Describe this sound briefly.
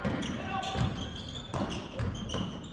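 Indoor basketball game sounds: a ball bouncing on the hardwood floor as players dribble, under a steady mix of indistinct shouting and calling from players and spectators, all echoing in the large gym.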